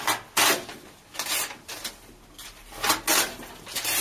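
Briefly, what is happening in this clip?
Paper tearing.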